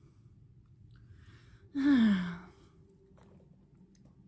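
A person sighs once aloud about two seconds in, the voice falling in pitch, over a faint steady hum.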